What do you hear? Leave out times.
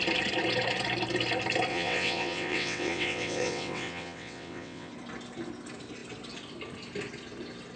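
Water in a red-eared slider turtle tank splashing and trickling as the turtles thrash over food.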